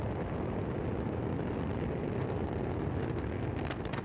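Deep, steady rumble of the Antares rocket's failing launch and its burning propellant, broken near the end by a quick run of sharp bangs and crackles as the vehicle explodes and falls back onto the pad.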